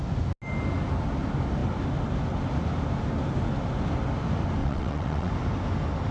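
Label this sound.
car interior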